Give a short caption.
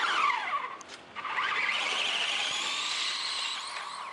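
Electric radio-controlled truck's motor and drivetrain whining, rising and falling in pitch over and over as it speeds up and slows down, dropping off sharply several times.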